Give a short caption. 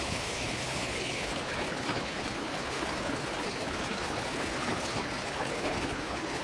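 Steady rush of running water, like a stream.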